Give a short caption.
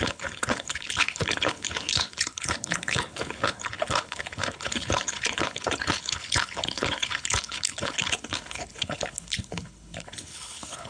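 Close-miked chewing of raw spoon worm (gaebul): a long run of rapid, crisp crunching chews.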